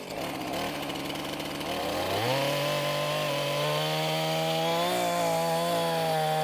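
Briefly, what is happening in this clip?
Husqvarna two-stroke chainsaw cutting through a tree stump at ground level.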